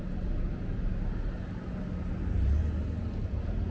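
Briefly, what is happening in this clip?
City street sound.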